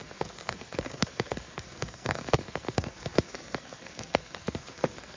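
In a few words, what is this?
rain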